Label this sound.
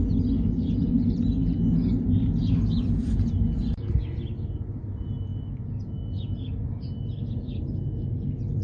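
birds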